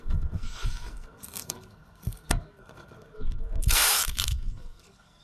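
Masking tape being pulled off the roll and laid on a van's metal roof, with knocks and bumps of handling; the loudest part is a short harsh rip about four seconds in.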